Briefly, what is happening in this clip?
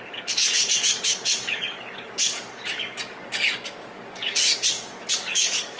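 Several male budgerigars chattering.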